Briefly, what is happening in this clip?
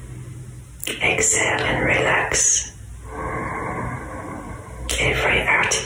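A woman whispering slowly in short phrases, with pauses between them.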